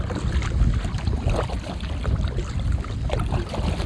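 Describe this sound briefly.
Kayak paddle strokes churning and splashing the water, irregularly. Wind buffets the microphone with a steady low rumble throughout.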